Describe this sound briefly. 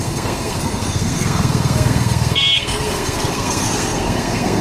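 Street traffic.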